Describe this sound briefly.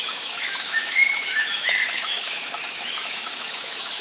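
Steady running water.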